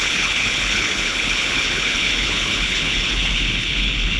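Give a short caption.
Steady rushing wind noise over a camera mounted on the outside of a car running flat out down a drag strip, with a low road rumble beneath.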